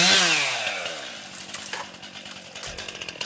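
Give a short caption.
Two-stroke chainsaw idling.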